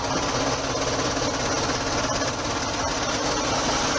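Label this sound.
serger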